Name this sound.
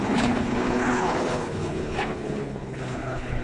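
race car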